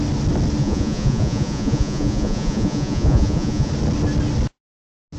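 Motorboat engine running steadily with a low drone, mixed with wind noise on the microphone and rushing wake water. The sound cuts out completely for about half a second near the end.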